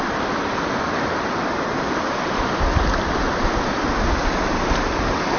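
Steady rushing of river rapids, with wind buffeting the microphone from about two and a half seconds in.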